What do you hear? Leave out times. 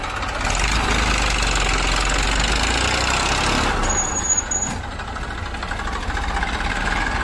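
Diesel engines of a Massey Ferguson 1035 tractor and a JCB 3DX backhoe loader running.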